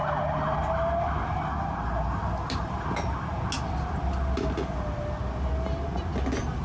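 A siren wailing in the distance, its pitch quickly sweeping up and down at first, then slowly rising and falling, over low street rumble. A few sharp clinks sound in the second half.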